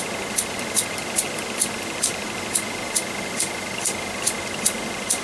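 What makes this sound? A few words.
lighter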